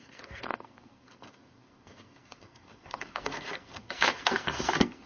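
Hot Wheels blister packs and their cardboard backing cards rustling, crinkling and clicking as they are handled and shuffled, with a brief rustle about half a second in and denser, louder handling in the second half.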